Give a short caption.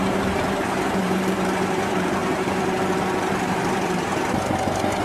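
Engine of a Pioneer 30 antique tractor running steadily with an even, rhythmic beat while it pulls a gang plow.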